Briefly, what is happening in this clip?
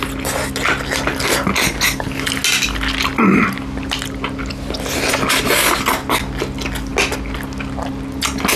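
Eating sounds of two people eating snail and pork curry with rice by hand: chewing, lip smacking and slurping in short irregular bursts, with occasional clicks. A steady low hum runs underneath.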